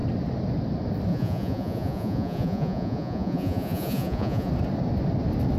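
Steady low rumble of ocean surf breaking, mixed with wind buffeting the microphone.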